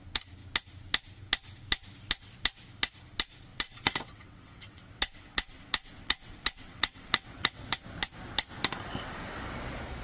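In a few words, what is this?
hammer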